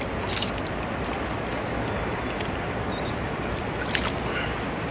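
Steady rushing background noise with a few short splashes and knocks as a large carp is lowered back into shallow lake water, the sharpest about four seconds in. A faint high chirp about three and a half seconds in.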